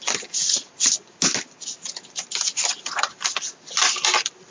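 Stamp set and die packaging being handled: irregular rustles, light taps and sharp small clicks, the crispest about one and a half seconds in and again near the end.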